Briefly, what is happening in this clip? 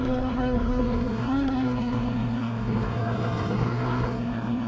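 Yamaha YZF R125's single-cylinder four-stroke engine running hard at high revs, heard from on board. The pitch dips briefly and climbs back several times.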